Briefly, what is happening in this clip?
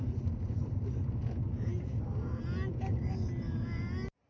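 A loud, steady low rumble.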